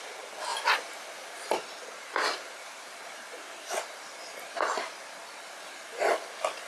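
Kitchen knife cutting through peeled potatoes onto a cutting board: an uneven series of short chopping and scraping strokes, several close together near the end.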